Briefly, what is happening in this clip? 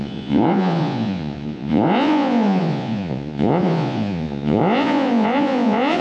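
2023 Kawasaki Z900's 948 cc inline-four engine, fitted with an aftermarket SC Project exhaust, revved at standstill in a series of throttle blips, each rising and falling back.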